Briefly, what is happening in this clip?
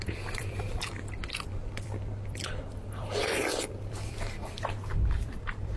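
Close-miked mukbang eating: biting into and chewing glazed roast meat by hand, with sharp crunches and clicks and a few louder crunchy bites, over a steady low hum.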